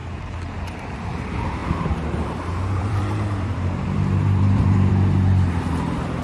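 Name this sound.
car engine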